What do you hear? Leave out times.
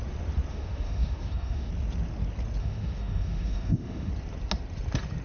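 Steady low wind noise on the microphone and road noise from a bicycle being ridden.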